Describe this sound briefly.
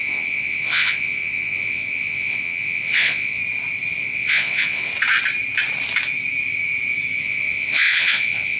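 Night insects, crickets, trilling in one steady high tone.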